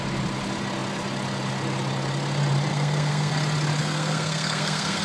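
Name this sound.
SUV engine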